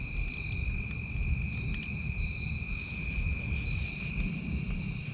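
Insects trilling steadily in the woods at two high, unchanging pitches, over a low rumble. A short burst of noise comes near the end.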